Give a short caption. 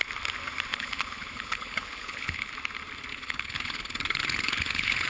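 A 125cc two-stroke TaG kart engine running at speed on a wet track, heard onboard.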